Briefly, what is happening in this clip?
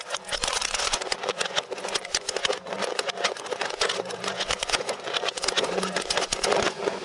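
Twin-shaft industrial shredder's steel cutters chewing through hard plastic toy-kitchen parts. Dense cracking and crunching runs over the steady hum of the drive, easing briefly between pieces.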